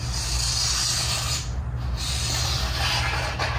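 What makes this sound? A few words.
marker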